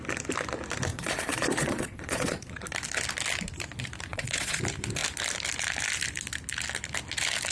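Cardboard advent calendar door being pried open and a small wrapped item pulled from its compartment, with continual crinkling and rustling of cardboard and wrapping.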